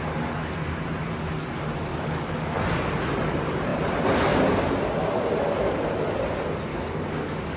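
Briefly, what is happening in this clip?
Gondola cable car station machinery running, with a steady low hum.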